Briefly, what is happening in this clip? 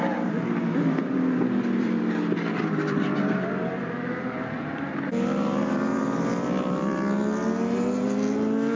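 Racing superbike engines revving.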